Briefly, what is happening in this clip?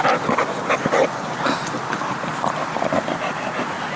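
Bulldog chewing a tennis ball.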